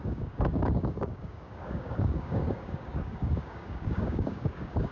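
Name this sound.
airliner cabin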